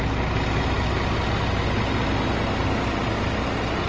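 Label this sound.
truck engine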